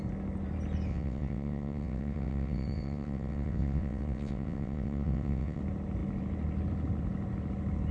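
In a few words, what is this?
boat engine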